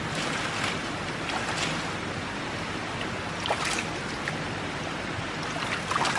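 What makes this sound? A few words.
water splashing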